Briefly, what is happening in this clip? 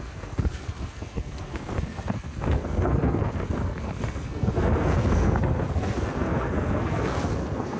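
Wind buffeting the microphone over the rush and splash of water along the hulls of a Dragonfly 800 trimaran sailing fast in a gust.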